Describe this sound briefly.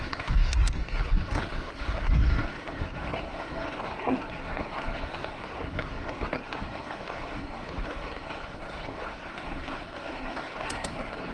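Mountain bike rolling along a dirt road: a steady rush of tyre and wind noise.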